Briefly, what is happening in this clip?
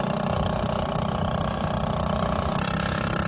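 Small Honda four-stroke outboard motor on an inflatable dinghy running steadily under way, towing.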